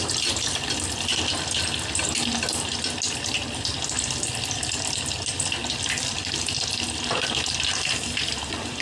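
Vermicelli-coated potato-paneer nest deep-frying in hot oil in a kadai: a steady sizzle with dense crackling as the oil bubbles around it.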